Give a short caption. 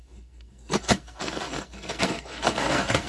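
Scissors slitting the packing tape on a cardboard box, the blade scraping and rasping along the seam.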